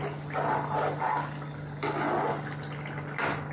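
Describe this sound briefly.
A metal spoon stirring chicken in thick, bubbling gravy in a metal kadai.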